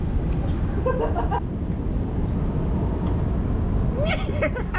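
A person's high, wordless voice making witch-like sounds: a short cry about a second in, then a quick string of rising-and-falling cries near the end, over a steady low background rumble.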